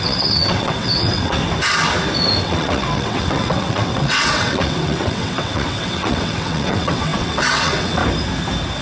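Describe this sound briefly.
A steam-hauled amusement-park train running, heard from a car behind the locomotive.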